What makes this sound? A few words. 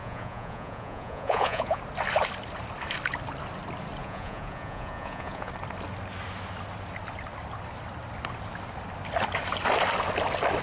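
splashing water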